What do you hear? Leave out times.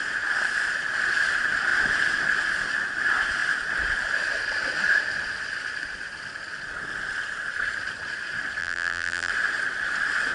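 A windsurf board sailing across choppy lake water: a steady rush of wind and water that grows louder as the board picks up speed toward planing.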